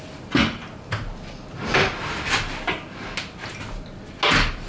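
Wooden knocks and thuds as a long piece of carlin lumber is shifted and knocked into position overhead: three loud knocks, the last one near the end, with lighter taps between.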